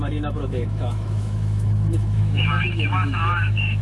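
Coast Guard patrol boat's engine running steadily under way, a low even drone. A man's voice is heard briefly in the second half.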